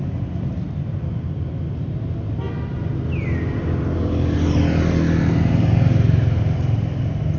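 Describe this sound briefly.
Motor vehicle engine noise: a steady low rumble that swells as a vehicle passes.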